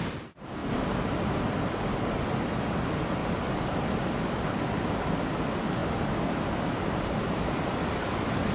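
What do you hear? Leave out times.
A fast-flowing rocky river rushing steadily, running high after heavy rain.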